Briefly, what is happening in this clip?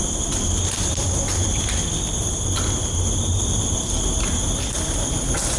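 Crickets trilling steadily and high.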